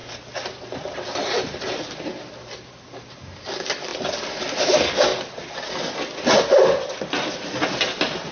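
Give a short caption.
Straps being pulled through their buckles and cinched tight: irregular scraping, zipping pulls of webbing with a few sharper clacks.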